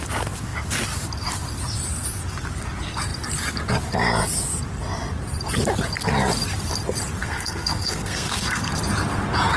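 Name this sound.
dogs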